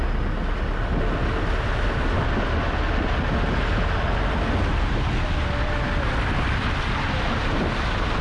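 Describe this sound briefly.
Steady wind rush on the microphone from the open window of a moving vehicle, over the vehicle running along a wet, muddy road.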